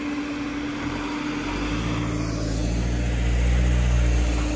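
Peugeot 308's engine running under load at steady revs, growing louder from about one and a half seconds in and dropping away near the end, over a steady hum.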